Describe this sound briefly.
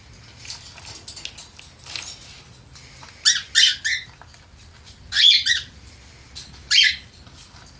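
Pelleted kitty litter rattling in a plant-pot drip tray as a cockatiel digs and flicks through it with her beak in search of food pellets.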